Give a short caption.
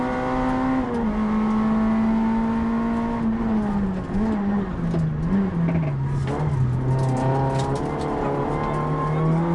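Citroën Saxo Group N rally car's four-cylinder engine heard from inside the cabin at full stage pace. The revs climb steadily in each gear and fall sharply at the gear changes, several times over.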